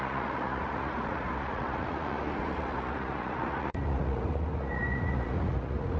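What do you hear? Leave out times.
Steady city street traffic noise, cars passing.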